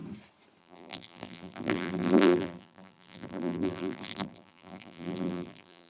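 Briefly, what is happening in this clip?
Handheld camera being handled and repositioned inside a truck cab: a run of sharp clicks and knocks with several rubbing, rustling bursts against the microphone.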